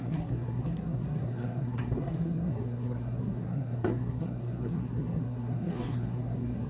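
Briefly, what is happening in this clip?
A steady low hum with a few scattered light clicks and knocks of things being handled in a kitchen.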